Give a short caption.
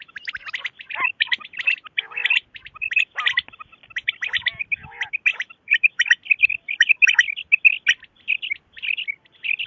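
Recorded female common quail calls, used as a lure for quail hunting.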